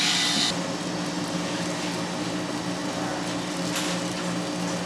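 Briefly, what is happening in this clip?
A steady low machine hum with a few level tones.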